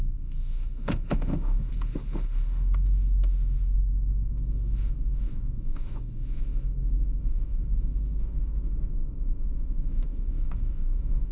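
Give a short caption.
Cabin sound of a 2007 Toyota 4Runner Sport Edition being driven: a steady low rumble of engine and road.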